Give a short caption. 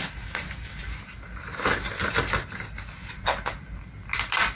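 Scattered taps, scrapes and knocks from a Pomeranian puppy nosing, mouthing and pawing a rubber ball toy across a wooden floor.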